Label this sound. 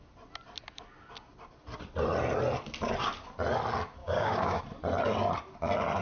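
dog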